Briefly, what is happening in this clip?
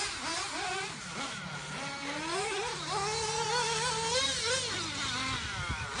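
Nitro RC buggy engines racing, their high pitch swooping up and down as they rev on the straights and back off for the turns.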